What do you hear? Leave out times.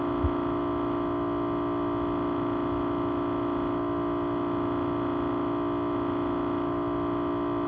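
Audio feedback: several steady tones ringing together as one continuous sustained sound.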